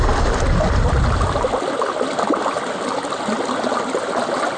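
Shallow river water running and trickling over rocks, with many small splashy ticks. A low rumble underneath stops about two seconds in.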